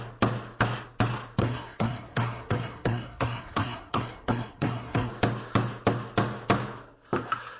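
Wooden putty mallet beating a lump of old glazing putty on a board, a steady run of dull knocks about two and a half a second. It is kneading in a little boiled linseed oil to loosen putty that has gone short. The beating stops near the end, with a few lighter knocks after.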